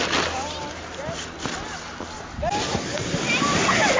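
Children's short calls and laughter over the hiss of sleds scraping down packed snow; the sound jumps louder about three-quarters of the way through.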